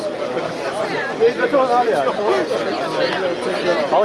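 Indistinct chatter of several people talking at once, a crowd murmur with no single clear voice.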